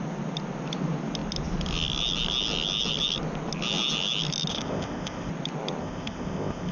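Fly reel's click drag ratcheting while a hooked fish is played: two fast runs of clicks about one and a half and three and a half seconds in, with scattered single clicks before and after.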